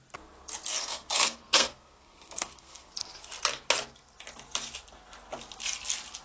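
Protective plastic film being peeled off a motherboard's heatsink covers: short tearing, crinkling rasps with scattered small clicks.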